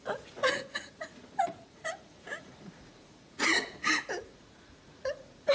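A woman sobbing: a dozen short, high-pitched catches of voice and breath in uneven clusters.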